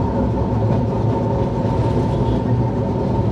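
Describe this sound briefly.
Kolkata tram running on street rails, heard from the driver's cabin: a steady whine from its motors and gears over the rumble of wheels on track.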